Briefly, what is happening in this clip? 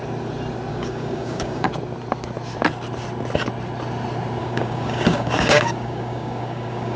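A steady low hum, with a handful of sharp clicks and light knocks of small objects being handled on a hobby workbench.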